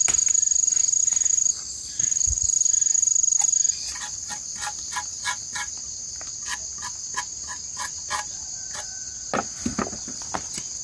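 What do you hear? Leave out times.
Insects calling in a steady high chorus. A louder, even shrill switches on and off several times.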